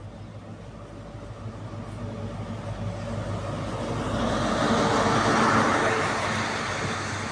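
A GWR High Speed Train's Class 43 diesel power car arriving at a platform, its engine hum and wheel-on-rail noise growing louder as it approaches, loudest about four and a half to five and a half seconds in as the power car passes. The coaches then roll by with a steady, slightly fading rumble.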